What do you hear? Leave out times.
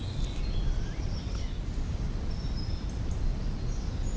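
Small woodland birds calling and singing.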